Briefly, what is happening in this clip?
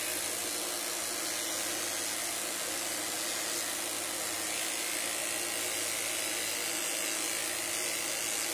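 Corded electric dog clippers running with a steady buzz over a constant airy hiss, as they are worked through a dog's coat.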